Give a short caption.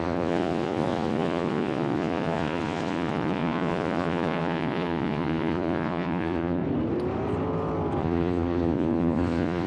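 A field of winged 360 sprint cars racing on a dirt oval, their V8 engines rising and falling in pitch as the cars run through the turns and down the straights.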